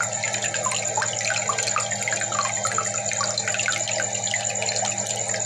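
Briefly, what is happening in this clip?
Aquarium water bubbling and trickling, a steady patter of small drips and splashes over a constant low hum and a faint high whine.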